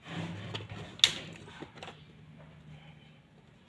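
Pliers working at a cable's black plastic sheathing: rustling and scraping, one sharp click about a second in, then a few lighter ticks.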